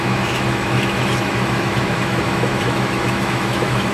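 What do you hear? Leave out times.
Steady hum of fans and electrical equipment in the cockpit of a parked Lockheed L-188 Electra airliner, with a few faint clicks.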